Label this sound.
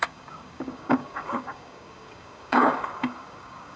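rifle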